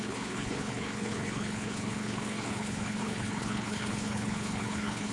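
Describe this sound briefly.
Kymron RH14G mini excavator's engine running steadily while the boom, arm and bucket are worked.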